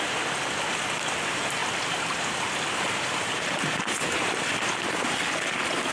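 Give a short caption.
Steady rain falling on the forest.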